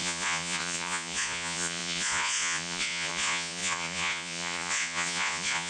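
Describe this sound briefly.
Pinhão, the hard-shelled seeds of the Brazilian Paraná pine, clattering against a stainless-steel colander as a hand stirs and picks through them: a dense, irregular run of clicks and knocks. A steady low hum lies underneath.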